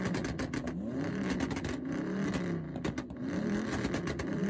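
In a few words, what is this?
car exhaust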